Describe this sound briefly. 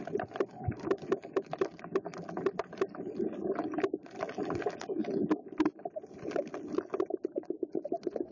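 Underwater sound picked up by a submerged phone: a steady, muffled low rumble of moving water with many irregular sharp clicks and crackles.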